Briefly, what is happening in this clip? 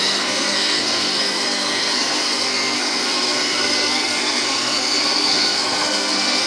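Samsung WF8804RPA front-loading washing machine in its final spin, the drum speeding up with a motor whine that rises steadily in pitch and grows slightly louder.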